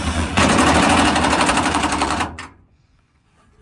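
Cordless impact driver fastening the battery tray hold-down: it spins, then hammers in a rapid rattle for about two seconds as the fastener tightens, and stops about two and a half seconds in.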